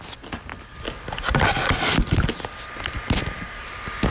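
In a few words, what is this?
handling noise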